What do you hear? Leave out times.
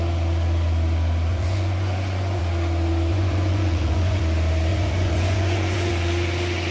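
Hino Ranger dump truck's diesel engine pulling steadily under heavy load in low gear as the loaded truck crawls through mud.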